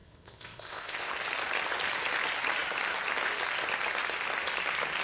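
Audience applause: after a brief hush, clapping breaks out about half a second in and quickly swells to a steady, dense applause.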